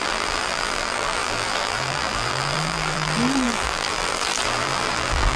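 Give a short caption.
Steady rush of a fast-flowing river.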